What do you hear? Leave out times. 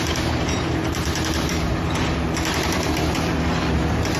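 Komatsu hydraulic excavator's diesel engine working, its pitch shifting up and down, over a fast steady rattling clatter.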